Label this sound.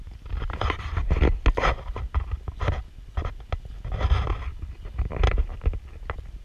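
footsteps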